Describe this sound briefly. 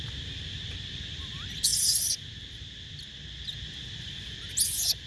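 Steady high-pitched insect chorus over a low rumble, with a few faint short chirping calls. Four brief sharp hissy bursts come through it.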